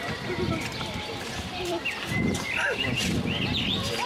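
Background chatter of people's voices, not clearly worded, with short high chirping calls scattered through it and a louder stretch of voices in the second half.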